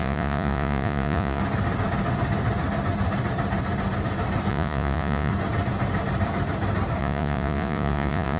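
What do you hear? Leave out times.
Steady loud rushing hiss from a working geared steam locomotive.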